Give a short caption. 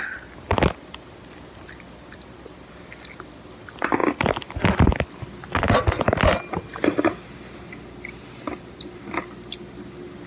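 A small ice cube being bitten and crunched in the mouth.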